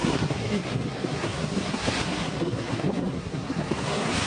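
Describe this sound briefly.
Wind buffeting the microphone in irregular gusts, over the wash of choppy open water and waves.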